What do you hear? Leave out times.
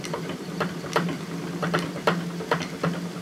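Spinning wheel running during long-draw spinning.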